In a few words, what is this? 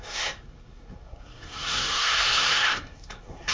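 drill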